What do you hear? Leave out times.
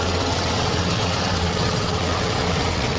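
The engine of a wooden motorised river boat running steadily under way, a constant drone, mixed with water rushing and splashing along the hull.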